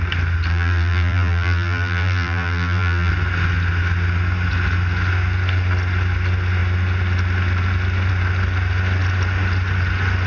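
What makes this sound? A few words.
snowmobile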